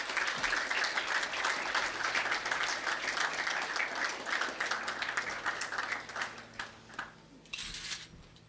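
Audience clapping, a dense patter of many hands that thins out and fades away about six and a half to seven and a half seconds in.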